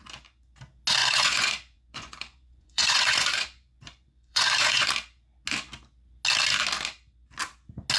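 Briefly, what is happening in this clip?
Two eight-sided dice rolled over and over in a dice roller.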